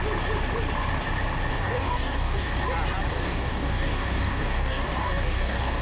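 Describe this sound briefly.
Fire engines idling with a steady, low diesel rumble, and indistinct voices over it.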